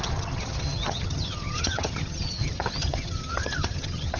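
Birds calling: a few arched whistled notes, each rising then falling, about every two seconds, with short high chirps and scattered sharp clicks over a low steady rumble.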